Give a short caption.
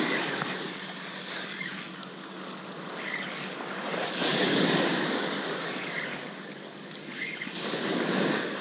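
Small waves breaking on the beach.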